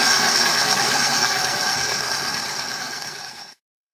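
Roundhouse Argyll gas-fired live steam model locomotive running on stand blocks with its wheels turning freely, a steady mechanical running sound that fades out and stops shortly before the end.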